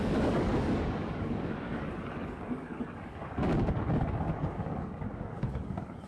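Thunder: a loud peal breaks right at the start and rumbles on, a second loud peal comes about three and a half seconds in, and the rumbling slowly fades.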